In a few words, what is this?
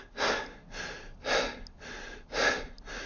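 breathing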